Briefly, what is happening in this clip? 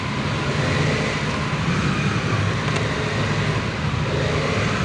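Motorcycle engine running at a steady pitch, heard from the bike while riding.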